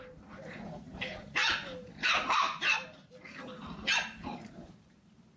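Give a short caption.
Dog barking.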